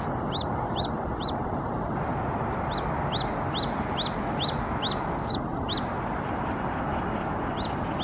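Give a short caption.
Japanese tit singing: about eight bouts of a quick two-note phrase, a thin high note alternating with a lower one, repeated several times a bout with short pauses between bouts. A steady low rumble runs underneath.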